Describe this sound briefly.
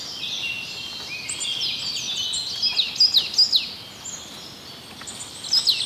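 Small birds chirping: a dense run of quick, high falling notes over a steady background hiss.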